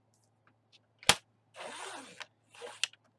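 Paper and a plastic paper trimmer and scoring board being handled: one sharp click a little over a second in, then scraping slides of paper across the board and a few short clicks near the end.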